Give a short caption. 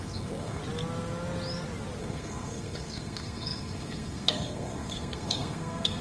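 Birds chirping with short high calls throughout, while a distant animal gives two long rising-and-falling calls.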